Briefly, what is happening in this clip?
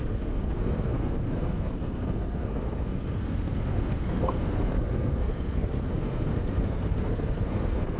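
Honda NC750X's parallel-twin engine running at a steady cruise, with a constant rush of wind and road noise over it.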